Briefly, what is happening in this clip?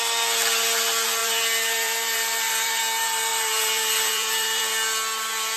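Dremel multi-tool running steadily as it cuts a slot through a trail camera's plastic door, its pitch wavering slightly as it bites.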